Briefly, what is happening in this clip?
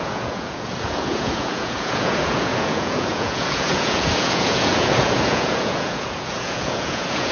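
Small waves breaking and washing up on a sandy beach.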